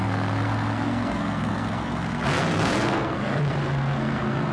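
Cyclops monster truck's engine running very loud, with a surge of revving about two and a half seconds in.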